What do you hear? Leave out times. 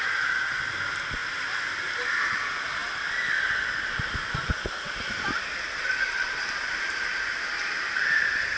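Water rushing and splashing down a water slide channel as a rider slides through it, a steady wash of water, with a few sharp knocks along the way.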